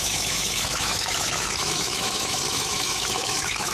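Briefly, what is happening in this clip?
Backyard fountain pond's waterfall spilling over rocks into the pond, a steady trickling and splashing of water.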